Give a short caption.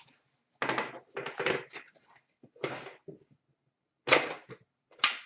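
Hockey trading cards and their boxes being handled.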